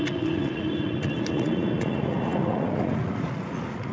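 Medicine tablets being crushed inside folded paper with a small metal cylinder on hard ground: faint rubbing and clicking, then a sharp tap near the end as pounding begins. A steady low hum runs under the first half and fades.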